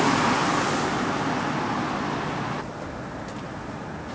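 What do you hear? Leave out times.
A car passing on a street.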